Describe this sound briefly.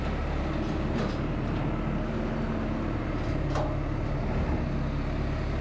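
New Holland T5050 tractor's four-cylinder diesel engine running steadily as it pushes feed along the feed alley with its front-loader grab, with a few sharp knocks from the loader along the way.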